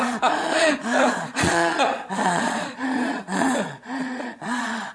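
A woman laughing in short breathy gasps, about two a second, growing fainter toward the end.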